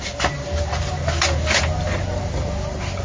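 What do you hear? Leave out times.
Handling knocks and clicks at close range.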